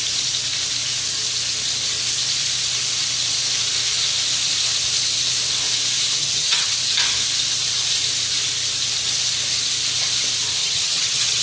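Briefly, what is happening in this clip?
Chicken breasts searing in oil in a hot pan, sizzling steadily: the sound of a properly preheated pan.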